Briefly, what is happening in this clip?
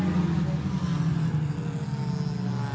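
Engines of a pack of small saloon racing cars running hard around an oval, their pitch rising and falling as they accelerate out of the bends and lift for the turns.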